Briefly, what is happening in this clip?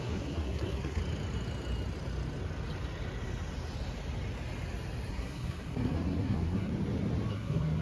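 Electric passenger trains running, heard in short cuts.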